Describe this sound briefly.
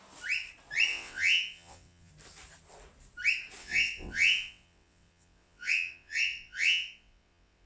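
Dog whimpering: short high rising squeaks in three groups of three.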